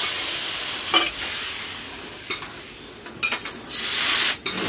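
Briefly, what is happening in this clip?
Hot steel cleaver blade, cut from a tractor disc, quenched in a trough of water: several loud sizzling hisses as it is dipped again and again.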